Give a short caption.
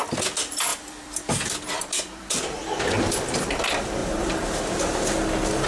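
Inside a car cabin: a quick run of sharp clicks and knocks.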